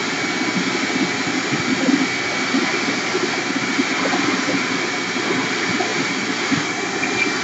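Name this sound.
machine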